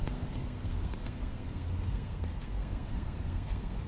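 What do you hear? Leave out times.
Low, steady city rumble picked up by an outdoor nest-camera microphone on a high building, slowly easing in level.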